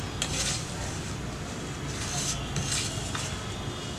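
A hand mixing and squeezing crumbly corn-flour and wheat-flour dough in a steel bowl, with soft scraping and rustling several times. A steady low rumble runs underneath.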